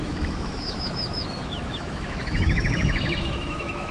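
Forest ambience: birds calling in a run of quick falling chirps and a fast trill over a steady rushing background.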